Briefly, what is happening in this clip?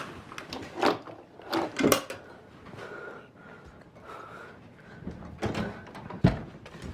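Handling noises: a series of knocks, thuds and rustles as a woman gets out of bed and moves about.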